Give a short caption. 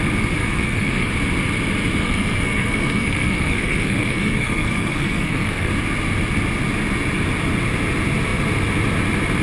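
Helicopter in steady cruise flight, heard from inside the cockpit: continuous rotor and engine noise with a steady high whine, unchanging throughout.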